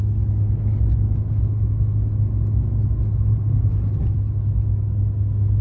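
Toyota AE86 heard from inside the cabin, cruising steadily at about 50 km/h: a constant low engine drone mixed with road noise, with no change in revs.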